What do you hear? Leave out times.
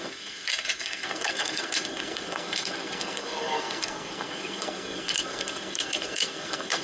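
Irregular clicks, knocks and metallic clinks of a wooden blank being handled and clamped into a lathe's metal chuck while the lathe is stopped.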